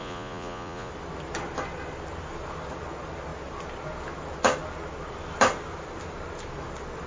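A spatula knocking against a stainless steel kadai while thick halva is stirred: two faint clicks about one and a half seconds in, then two sharper, louder knocks about a second apart past the middle, over a faint steady background hum.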